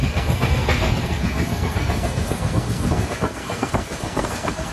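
Passenger train running at speed, heard from inside the coach: a loud, steady low rumble of wheels and carriage, with a few sharper clicks near the end.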